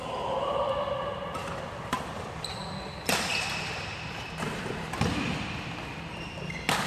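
Badminton rally: rackets striking the shuttlecock in a few sharp cracks, about a second apart and then one near the end, with sports shoes squeaking briefly on the court mat in between.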